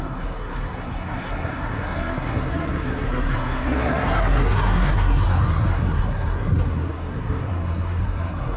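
A motor vehicle passes close by on the street. Its low engine hum and road noise swell to a peak about halfway through, then ease off. There is a sharp knock about six and a half seconds in.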